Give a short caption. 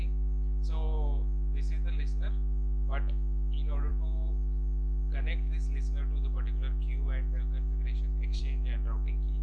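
Steady electrical mains hum with a stack of buzzing overtones, picked up on the recording, with faint brief clicks and ticks scattered over it.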